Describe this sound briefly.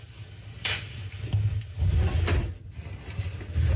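Household handling sounds.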